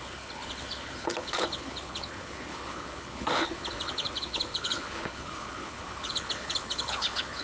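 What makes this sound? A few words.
crow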